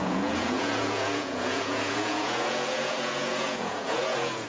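Rock bouncer buggy's engine revving hard under load on a steep climb, its pitch rising and falling as the throttle is worked, with a brief dip near the end.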